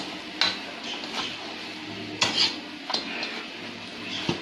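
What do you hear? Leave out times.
Metal spatula scraping and clinking against a wok in irregular strokes while fried saba banana fritters are turned in a syrup.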